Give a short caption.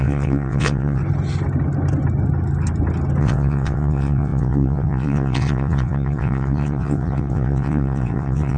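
Car engine running steadily, heard from inside the cabin while driving on a dirt track, with a few short knocks and rattles.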